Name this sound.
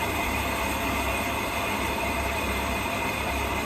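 washing machine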